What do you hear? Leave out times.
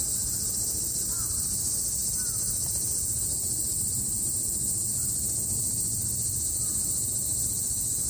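A chorus of cicadas, a steady high-pitched buzz that does not let up, over a low rushing noise.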